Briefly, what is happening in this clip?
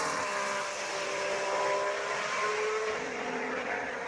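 A Ferrari Formula One car's turbo V6 engine passing on track.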